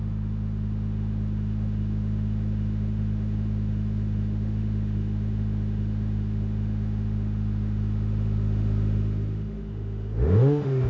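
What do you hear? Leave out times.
2017 Acura NSX's 3.5-litre twin-turbocharged V6 idling steadily through its exhaust.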